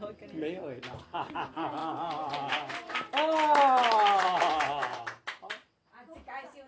Coffee Maternal grandmother, Puli, Taiwan - Reunion
Family reunion，Playing guitar together。
Zoon H2n MX+XY (2015/9/27 010), CHEN, SHENG-WEN, 陳聖文
Nantou County, Taiwan, 27 September